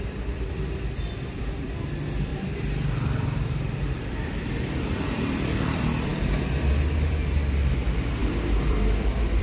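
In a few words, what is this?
road traffic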